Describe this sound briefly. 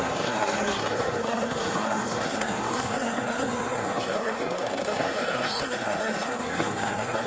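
Steady road and engine noise inside a car driving at highway speed, heard from the cabin.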